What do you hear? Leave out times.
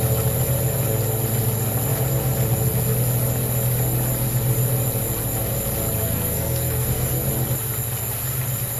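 A steady low electrical hum with a constant high hiss over it, swelling and fading slowly in loudness.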